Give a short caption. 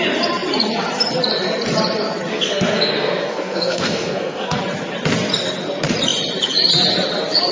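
Indoor pickup basketball: a basketball bouncing on a hardwood court, with short high sneaker squeaks and indistinct shouts from players, all echoing in a large gym hall.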